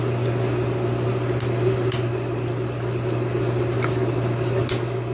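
Metal servo brackets being fitted together by hand, giving three sharp clicks: two about one and a half seconds in, half a second apart, and one near the end. A steady low hum runs underneath.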